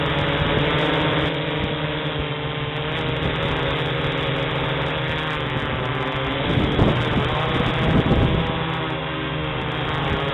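Ideafly I-Fly4 quadcopter's motors and propellers whirring, heard close through its onboard camera, as a steady hum of several pitches. Around the middle the pitch wavers and swells briefly as the throttle changes.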